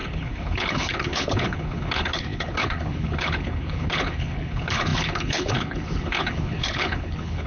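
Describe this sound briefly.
Antique stationary gas engines running very slowly, their valve gear and igniter mechanisms clicking and clattering steadily, with an occasional low thud over a low hum.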